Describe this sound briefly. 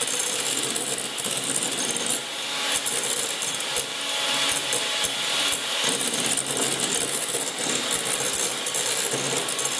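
1980s Gorenje MGA M202 electric hand mixer (130 W) running steadily, its twin beaters whipping cream that has already thickened to soft whipped cream in a glass bowl. The motor's whir carries a dense, continuous crackle of fine ticks.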